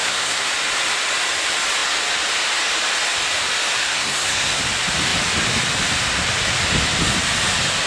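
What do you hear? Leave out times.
Steady hiss of escaping steam from a Merchant Navy class steam locomotive.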